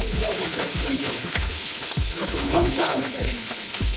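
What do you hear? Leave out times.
Chicken pieces sizzling as they fry in hot oil in a pan: a steady high hiss that runs on unbroken, with wavering pitched sounds and short low knocks underneath.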